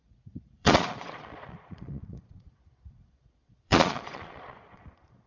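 Two shots from a SCCY CPX-2 9mm pistol, about three seconds apart, each trailing off in a long echo.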